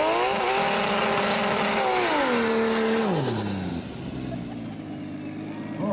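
Toyota Mark II drag car's 1JZ/2JZ hybrid engine revved hard and held at high revs during a burnout, the rear tyres spinning to warm them. The revs drop about three seconds in.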